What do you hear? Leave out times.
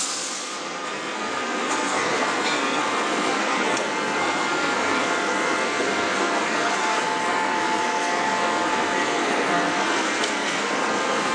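Steady drone of a hydraulic closed die forging hammer and a forging manipulator running, with a whine of several steady tones.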